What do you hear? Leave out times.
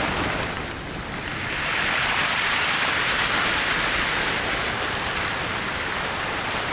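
Ocean surf: waves breaking and washing up the shore.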